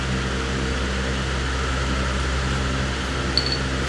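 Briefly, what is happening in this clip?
A steady electric motor hum, like a running fan, fills the garage, with a dozen or so light clicks and knocks of tools and hardware being handled scattered through it.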